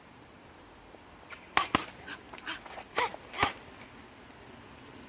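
Boxing gloves striking hand-held pads in a quick combination: about six short smacks between one and a half and three and a half seconds in, the first two loudest.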